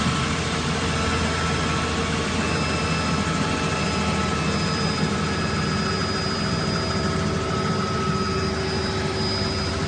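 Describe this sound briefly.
Robinson R66 turbine helicopter in flight, heard from inside the cabin: a steady drone of rotor and Rolls-Royce RR300 turboshaft, with a low rumble under several steady high whine tones.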